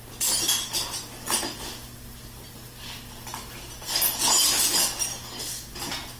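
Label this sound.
metal clinks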